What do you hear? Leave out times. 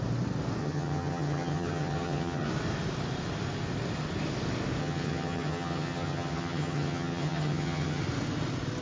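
Road traffic crossing a railway level crossing.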